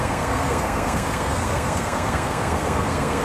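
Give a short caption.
Steady low rumble of wind on the microphone outdoors.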